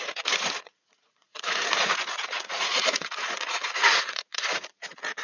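Inflated latex twisting balloons rubbing and squeaking against each other as they are handled and twisted into a sculpture, a rustling, crinkly scrape that stops briefly about a second in and turns choppier near the end.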